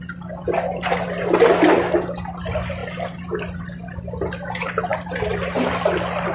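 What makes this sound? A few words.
sea waves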